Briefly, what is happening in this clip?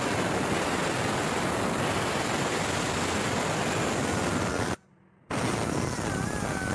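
Würth Top Gun tornado-type compressed-air cleaning gun blasting air and engine cleaner.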